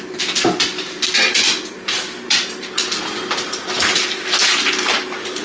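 Kitchen clatter: scattered light clinks and knocks of dishes and utensils over a faint steady hum.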